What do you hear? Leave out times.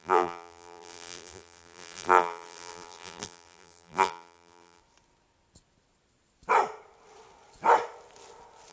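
Dog barking.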